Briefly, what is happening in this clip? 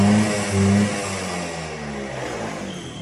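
A 1969 Kawasaki B1's 125cc single-cylinder two-stroke engine running on its stand, its throttle blipped in a string of short revs.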